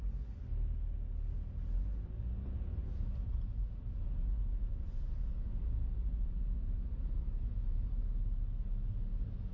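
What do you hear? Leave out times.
Heard from inside a car's cabin: the engine idles steadily in stationary traffic.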